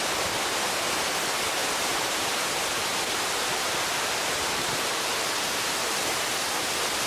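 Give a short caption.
Underground waterfall in a mine tunnel.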